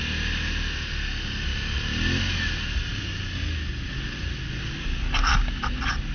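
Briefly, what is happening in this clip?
Off-road quad or side-by-side engine running, its revs rising and falling.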